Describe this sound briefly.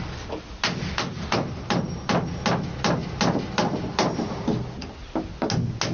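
Hammer driving nails into plywood sheathing on a wooden frame: fast runs of strikes.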